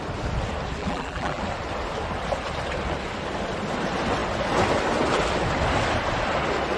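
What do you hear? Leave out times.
Black Sea waves washing in and breaking over a boulder breakwater.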